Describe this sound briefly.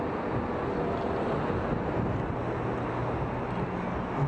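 Wind buffeting the microphone, over the steady wash of Baltic Sea surf breaking on the shore.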